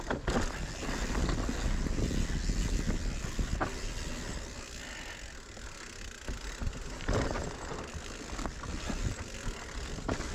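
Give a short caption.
Mountain bike riding down a rough, rocky trail: tyres rolling over dirt and rock with a low rumble, and the bike clattering with frequent sharp knocks as it takes hits.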